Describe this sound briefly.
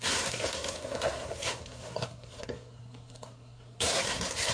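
Small multigrain O's cereal poured from a cardboard box into a glass bowl: a stream of many small clicks as the pieces hit the glass and each other.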